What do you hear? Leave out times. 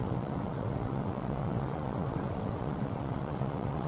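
Small birds chirping in quick high twittering runs that come and go, over a steady low rumble of background noise.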